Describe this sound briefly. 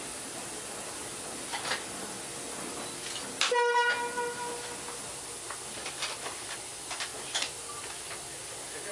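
Dm7 diesel railcar running slowly along the track, its engine and wheels making a steady noise with scattered clicks.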